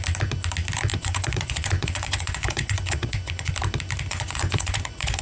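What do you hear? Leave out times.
Fast, continuous typing on KBDCraft Adam mechanical keyboards with XDA keycaps and Gateron tactile switches. It starts on Gateron Quinn switches.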